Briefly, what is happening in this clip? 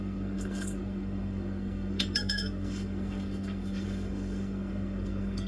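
A black spatula stirring a thick yogurt marinade in a glass mixing bowl. It scrapes and knocks against the glass in a few scattered clinks.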